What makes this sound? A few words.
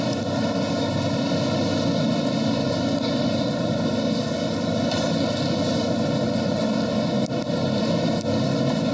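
hall ambience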